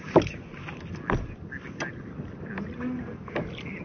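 Small waves slapping and knocking against a kayak hull on a choppy sea, with irregular sharp knocks, the loudest two near the start.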